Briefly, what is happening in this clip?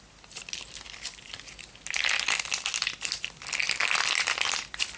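Clear slime being stretched, pressed and pulled apart by hand, giving off crackling, crinkling pops. It starts with a few faint clicks, comes in short bursts.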